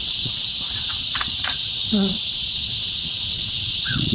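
Steady high-pitched insect chorus, with a few short chirps near the start and again near the end.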